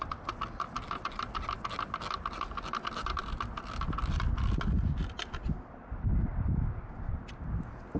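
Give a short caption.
Hand screwdriver turning a screw into a plastic Garmin fishfinder mount.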